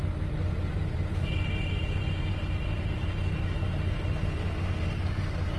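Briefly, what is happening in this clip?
Car engine idling, a steady low hum heard from inside the cabin.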